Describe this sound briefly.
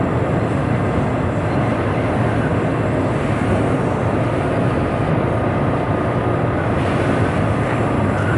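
Train cars rolling past, steel wheels on rail making a steady loud noise, with a faint thin wheel squeal above it and some clicks in the later part.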